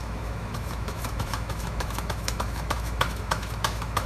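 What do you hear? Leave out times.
A tarot deck being shuffled and handled by hand: irregular runs of quick card clicks and snaps in bunches.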